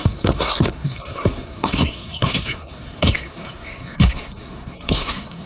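A steel spoon stirring rice flour, grated coconut and ground spices in a stainless steel plate, clinking and scraping against the metal in irregular strokes, quick at first and then more spaced out.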